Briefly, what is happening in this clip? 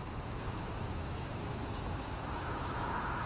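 A continuous high-pitched insect chorus buzzing steadily.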